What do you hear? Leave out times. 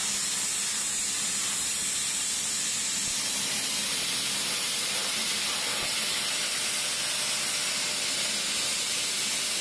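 Portable CNC plasma cutter's torch cutting metal plate: the arc and air jet make a steady, loud hiss.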